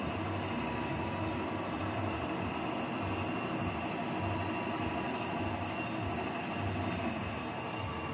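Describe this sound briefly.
Automatic drilling machine running steadily, its twist drill boring into the rim of a metal motor body, a continuous machine hum with a few held tones throughout.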